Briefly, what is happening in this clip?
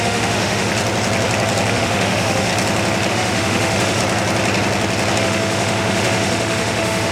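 Engine of a Sri Lanka Railways Class M2 (EMD G12) diesel-electric locomotive, a two-stroke EMD diesel, running steadily under power as the train moves out of a station and gathers speed.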